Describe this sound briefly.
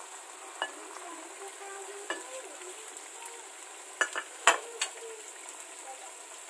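Tomato sauce simmering and sizzling in a nonstick frying pan while pieces of fried tuna are slid in from a plate and pushed down with a wooden spatula. Several sharp knocks and clinks of spatula and plate against the pan.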